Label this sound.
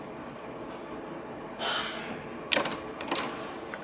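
dried orange peel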